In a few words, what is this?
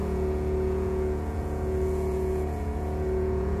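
car engine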